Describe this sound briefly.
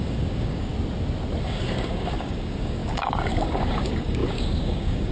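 Canoe being paddled.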